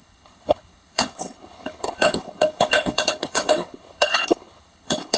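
Spoon stirring thick fluffy slime in a large mixing bowl, clinking and knocking against the bowl in a quick, irregular run of strikes that starts about half a second in, as borax solution is worked into the mix.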